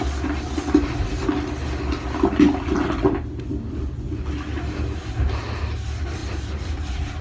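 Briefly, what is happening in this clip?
Scrub sponge rubbing and swishing against the wet porcelain inside a toilet bowl full of foamy cleaner.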